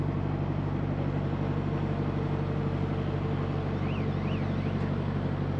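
An engine idling steadily at an even pitch, with a few faint high chirps about four seconds in.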